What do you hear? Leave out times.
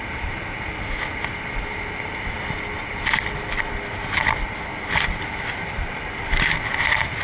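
Steady outdoor background noise of road traffic and wind.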